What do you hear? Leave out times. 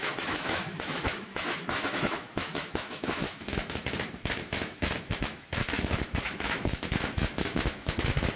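Long string of firecrackers going off in rapid, irregular, continuous popping, without a break.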